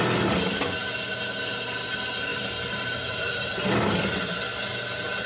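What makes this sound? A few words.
sewing machine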